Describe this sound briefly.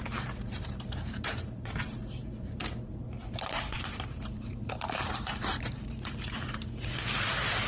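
Crisp air-fried snacks crunching, the seaweed chips (gim-bugak) and the roasted dried pollock skin: runs of sharp, dry crackles and snaps, with quieter gaps between.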